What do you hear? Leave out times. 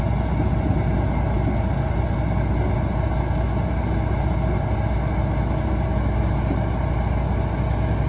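Log truck's diesel engine idling steadily.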